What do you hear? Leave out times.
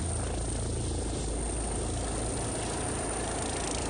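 Rescue helicopter coming in to land.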